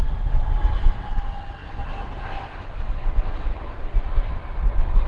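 Jet airliner's engines passing, a whine of several tones falling slowly in pitch, over heavy wind rumble on the microphone.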